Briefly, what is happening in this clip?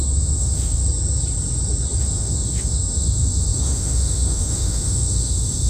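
Steady high-pitched chorus of insects chirring in summer trees, unbroken throughout, over a low steady rumble.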